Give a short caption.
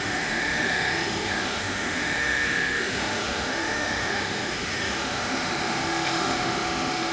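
Electric dog grooming clippers running with a steady hum as they cut through a puppy's curly coat along its back and sides, the tone changing a little as the blade moves through the hair.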